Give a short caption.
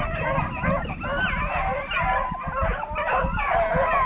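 A pack of rabbit-hunting beagles baying together in full cry, many voices overlapping without a break: the hounds are running a rabbit on the scent.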